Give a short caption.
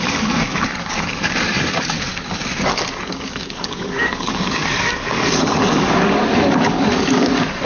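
Tamiya CC-01 RC crawler with a 55-turn brushed motor driving over rock and dirt: the motor and gears whine while the tyres crunch and scrape on the ground.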